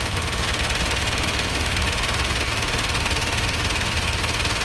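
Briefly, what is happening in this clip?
Pickup truck engine idling steadily with its hood open.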